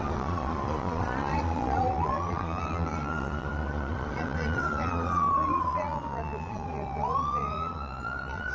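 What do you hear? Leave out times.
Emergency vehicle siren sounding a wail.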